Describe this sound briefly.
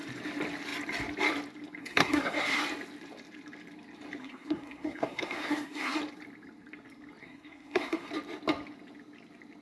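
Metal spoon stirring beef curry in an aluminium pot, giving wet sloshing and scraping in several bursts, over a steady low hum.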